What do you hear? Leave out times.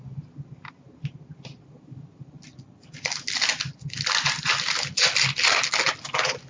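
Foil wrapper of a hockey card pack being torn open and crinkled.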